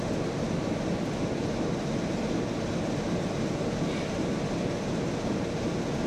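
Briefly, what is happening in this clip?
Steady, loud rumble of railway diesel engines inside an engine shed as a green first-generation diesel multiple unit approaches slowly.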